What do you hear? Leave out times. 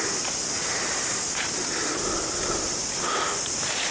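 Insect chorus in native forest.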